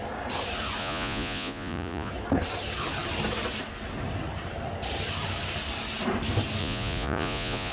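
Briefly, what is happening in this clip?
Carpet extraction wand running over carpet: a steady hiss of suction and water spray.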